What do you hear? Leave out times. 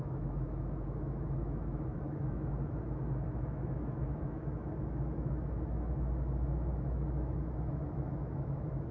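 Airliner cabin noise: a steady engine drone with a low hum.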